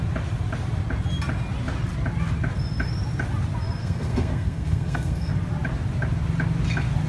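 Motor-driven rotisserie running: a steady low motor rumble with light, regular ticking, about three ticks a second, in two runs.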